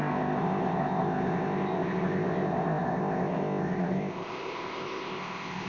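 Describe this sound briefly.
Rally car engine heard from inside the cabin.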